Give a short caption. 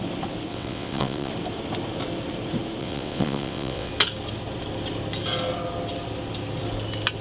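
Burger patties and eggs sizzling on a flat steel griddle, with scattered sharp clicks and scrapes of a metal spatula against the griddle.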